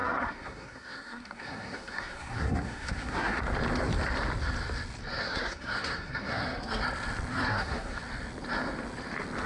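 Mountain bike riding fast down a dirt flow trail: tyres rolling over packed dirt and leaves, the bike rattling and wind on the microphone, with a few thumps from bumps and landings, the loudest about two and a half seconds in and another about seven and a half seconds in.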